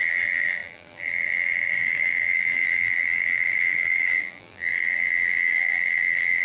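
Insect trilling steadily on one high pitch, breaking off briefly twice, about a second in and again about four and a half seconds in.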